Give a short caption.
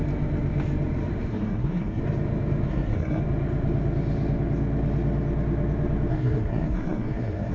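Mercedes-Benz Citaro city bus's diesel engine running steadily at a standstill.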